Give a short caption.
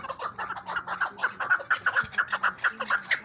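Chukar partridge calling.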